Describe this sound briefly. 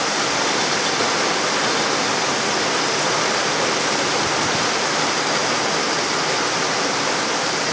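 Steady rain falling, an even hiss with faint scattered drop ticks.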